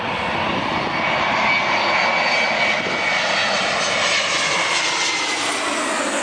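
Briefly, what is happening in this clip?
Swiss Airbus A321-111 on landing approach passing low overhead.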